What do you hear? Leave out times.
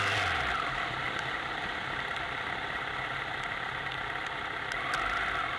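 Kawasaki ZX-10R's inline-four engine running at low revs in traffic, under a steady hiss of wind and road noise.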